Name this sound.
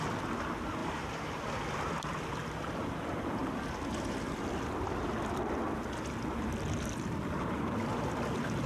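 wind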